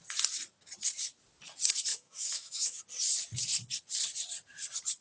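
A blue pastel rubbed hard back and forth over paper with a leaf underneath, in quick scratchy strokes, several a second, making a leaf rubbing. A soft bump about halfway through.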